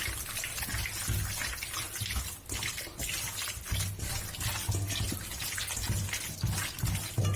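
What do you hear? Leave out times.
A bare hand kneading and squelching cubed chicken through a yogurt and olive-oil marinade in a stainless steel bowl: continuous wet mixing, with many irregular small squelches and splats.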